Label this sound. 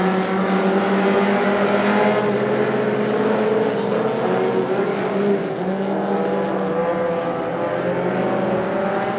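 race car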